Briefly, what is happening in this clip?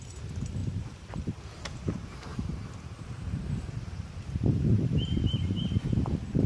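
Rustling, low rumbling handling noise from a handheld camera moving close around a dog on a playground stool, with a few light clicks.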